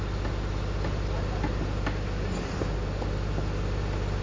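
Steady low rumble of outdoor background noise, with a few faint sharp clicks, the clearest about two seconds in.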